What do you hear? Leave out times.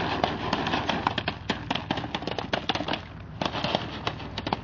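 A Jiffy Pop foil pan shaken back and forth over a campfire, making a continuous scraping rattle.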